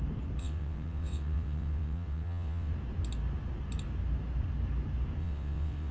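Computer mouse clicking a few times, each a quick double click, spaced a second or two apart, over a steady low hum.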